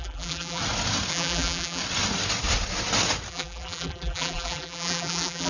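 Plastic bag crinkling and rustling as it is handled over a stainless-steel sink, with a few light knocks.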